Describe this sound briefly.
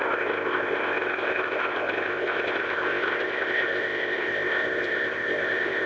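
Model Class 37 diesel locomotive's DCC sound decoder playing a recorded English Electric diesel engine sound through the loco's small onboard speakers as it moves off with its train. The engine sound is steady.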